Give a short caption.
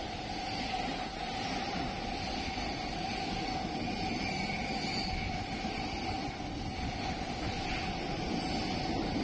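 A freight train's container wagons rolling past at speed: a loud, steady rush of wheels on rail with a steady ringing tone running through it.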